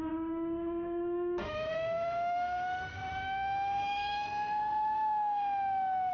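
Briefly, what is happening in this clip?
Whelen Alpha siren on a Volvo FL fire engine sounding a slow wail.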